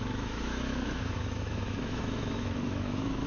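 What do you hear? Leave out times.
KTM enduro dirt bike engines running as the bikes ride a rocky trail, the engine note rising and falling with the throttle.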